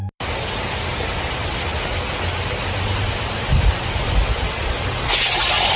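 Pop-up lawn sprinkler head spraying water in a steady hiss. About five seconds in, the hiss gets louder and brighter as a puppy's muzzle breaks up the jet, then it cuts off suddenly.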